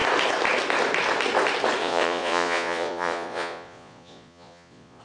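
Audience applauding, dying away about three seconds in.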